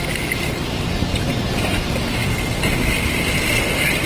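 Steady wind and water noise around a small flats boat, with a few faint clicks.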